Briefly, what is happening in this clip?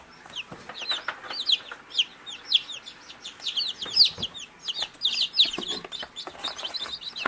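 A brood of newly hatched chicks peeping nonstop.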